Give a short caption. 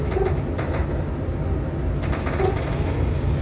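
JR 415 series electric multiple unit heard from inside the carriage as it pulls away from a station: a steady low rumble of traction motors and wheels on the rails.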